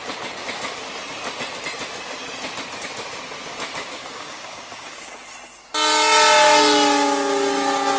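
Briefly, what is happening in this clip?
A locomotive horn sounding a multi-note chord in a series of long and short blasts. It gives way to the steady rumble and clatter of a train running on the rails, which slowly fades.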